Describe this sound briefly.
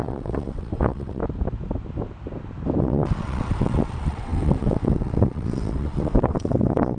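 Gusty wind buffeting the camera microphone in rough, irregular blasts, over the steady rush of road traffic.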